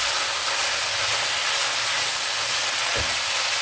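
Shredded chicken and vegetable filling sizzling in a frying pan while being stirred with a wooden spatula, with a single knock of the spatula against the pan about three seconds in.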